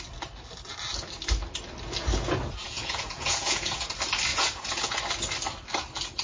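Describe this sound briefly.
Pokémon trading-card booster packs being torn open and their foil wrappers crinkled, with the cards handled and shuffled together: irregular light clicks and rustles.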